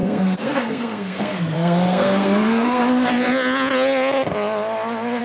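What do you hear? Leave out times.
Rally car engine driven hard.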